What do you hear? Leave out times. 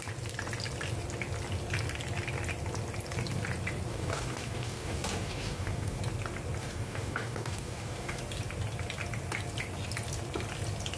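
Sausages frying in shallow hot oil in a nonstick pan: a steady sizzle full of small pops and crackles. Metal tongs clack now and then as the cooked sausages are turned and lifted out.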